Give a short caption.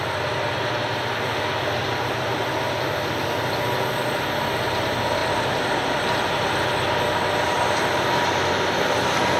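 Diesel locomotives hauling a loaded grain train, led by a streamlined Clyde CL-class unit, approaching: a steady engine drone that grows louder.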